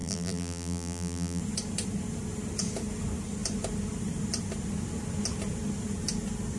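Push buttons on a hybrid solar inverter's control panel clicking as they are pressed, about ten short clicks at an uneven pace, some in quick pairs, while a setting value is stepped up and down. A steady low hum runs underneath.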